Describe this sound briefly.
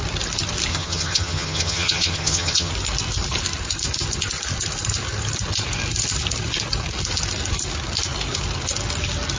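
Wood fire crackling: frequent, irregular sharp pops and snaps over a low steady rumble.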